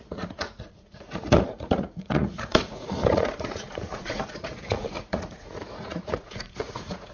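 A cardboard box being opened by hand: its flaps pulled back and scraping, with irregular knocks and rustling of the cardboard.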